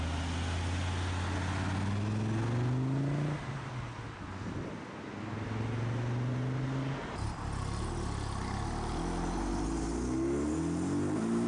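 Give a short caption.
Modified cars driving off one after another, their engines revving and rising in pitch as they accelerate away. The sound switches abruptly from one car to the next several times.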